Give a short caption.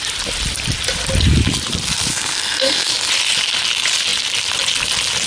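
Bacon sizzling steadily in a skillet, with metal tongs clicking a few times against the pan as the strips are turned.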